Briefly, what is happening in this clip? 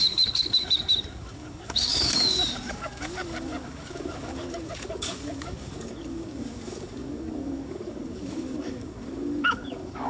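Grey francolins calling.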